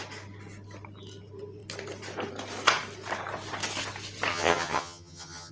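Printed paper sheets rustling as pages are handled and turned, in irregular bursts, the loudest about three seconds and four and a half seconds in, over a steady low hum.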